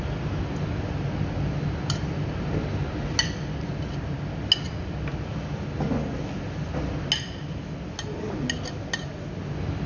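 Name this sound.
cutlery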